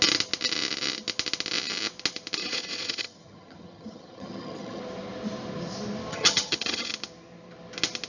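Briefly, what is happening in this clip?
Electric welding arc crackling on the steel sheet metal of a 1955 Chevy 3100 truck's cab corner as short welds are laid.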